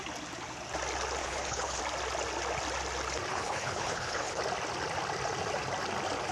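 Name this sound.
creek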